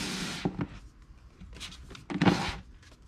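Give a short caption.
Paperback manga volumes being slid along a shelf of an IKEA Billy bookshelf and pushed into place.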